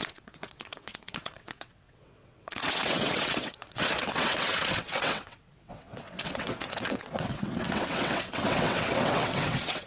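Clear plastic Lego parts bags crinkling as they are handled, in several bouts with short pauses between them.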